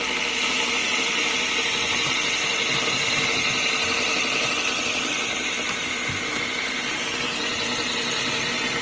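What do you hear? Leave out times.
Black and silver fidget spinner spinning flat on a wooden desk, its bearing giving a steady whir.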